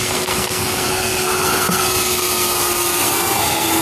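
Electric motor and propeller of an FMS P-47 Razorback RC warbird in flight: a faint, steady drone that grows slightly louder toward the end as the plane comes closer. A single sharp click at the very start.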